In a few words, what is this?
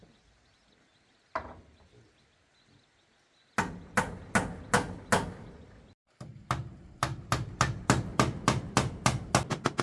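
wood strikes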